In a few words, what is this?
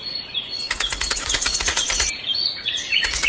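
trill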